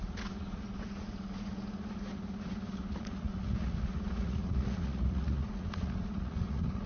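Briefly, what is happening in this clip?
A steady low mechanical hum.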